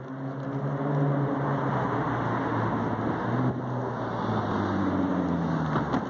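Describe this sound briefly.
A car engine running close by, its pitch drifting slowly down and back up, over a steady rushing street noise.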